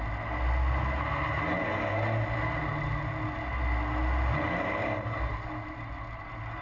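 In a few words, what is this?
diesel engine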